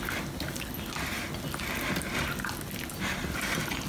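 Chicken pieces being tossed with tongs through a thick flour, cornstarch and egg coating in a glass bowl: faint wet squishing and scraping, with scattered soft clicks.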